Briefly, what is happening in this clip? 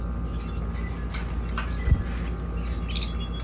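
Canaries chirping.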